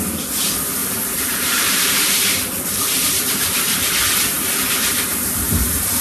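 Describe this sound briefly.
A few knocks as the shower fittings are handled.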